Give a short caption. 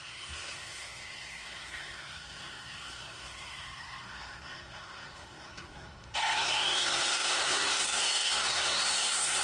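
Corded circular saw cutting through the tops of pressure-treated wooden fence posts.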